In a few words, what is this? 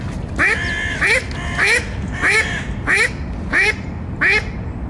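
duck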